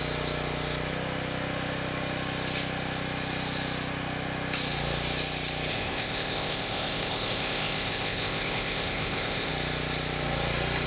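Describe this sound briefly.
The steel shell of a sealed AC compressor being power-cut.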